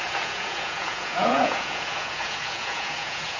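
Flour-coated chicken pieces deep-frying in a pot of hot oil: a steady sizzle. A brief voiced sound comes about one and a half seconds in.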